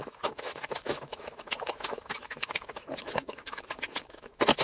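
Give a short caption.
Close-miked eating sounds: wet chewing and lip smacking of mutton curry and rice eaten by hand, with the squelch of fingers mixing rice into the curry. Many small clicks follow one another without a break.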